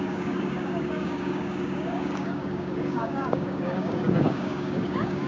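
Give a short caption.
Passenger ferry's diesel engine running with a steady low drone, with voices chattering over it.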